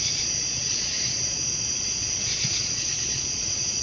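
Chorus of night-singing insects: a steady, high-pitched, unbroken trill.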